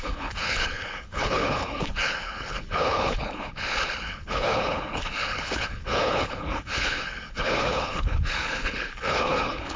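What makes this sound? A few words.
breathing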